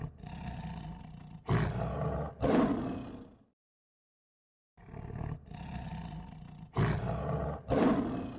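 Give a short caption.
Lion roaring.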